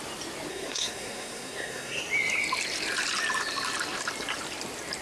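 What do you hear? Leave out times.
A few sharp metal clinks from a kettle and its lid.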